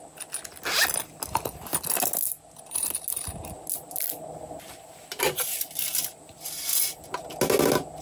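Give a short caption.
Hard plastic containers being handled and set down on a wooden table.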